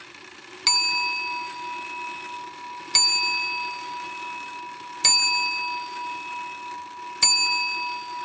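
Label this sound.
bell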